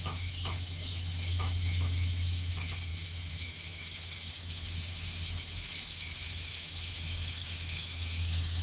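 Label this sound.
sizzling milk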